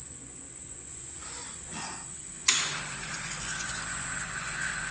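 Gloria Babochka industrial walnut-cracking machine running, with a steady hum under a high whine. About two and a half seconds in there is a sharp click, and a louder, deeper motor hum joins as the rotation and feed drive starts.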